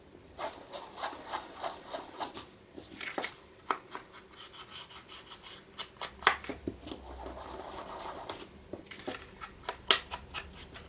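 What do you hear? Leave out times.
A foam ink blending tool dabbed on an ink pad and rubbed in short strokes over the edges of a paper tag: soft rubbing with many small taps.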